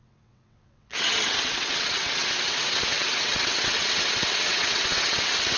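Metabo HPT 36-volt triple-hammer impact driver hammering a bolt in forward under load for about five seconds. It is a dense, rapid rattle of impacts with a thin high whine through it. It starts about a second in and stops at the end.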